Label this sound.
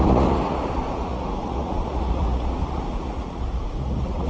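ocean waves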